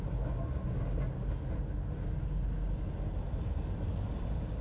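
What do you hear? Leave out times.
Steady low rumble of a 1925 W2-class electric tram running along its track.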